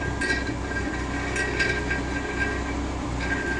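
Car engine idling, heard at the tailpipe as a steady low hum, with a thin high whine that comes and goes.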